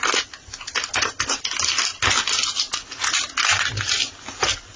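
Plastic packaging crinkling and crackling in quick irregular bursts as a packet of glitter tubes is handled, stopping shortly before the end.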